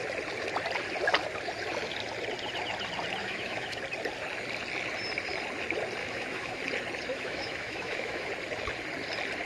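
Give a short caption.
Soft, steady river ambience of moving water.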